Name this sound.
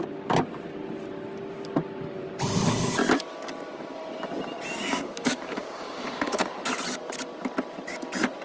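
cordless drill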